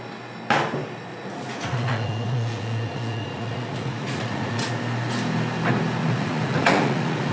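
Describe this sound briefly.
Kitchen work sounds.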